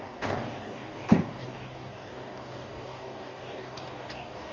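Two sharp knocks close together near the start, the second the louder, over a steady low hum, with a few faint budgerigar chirps later on.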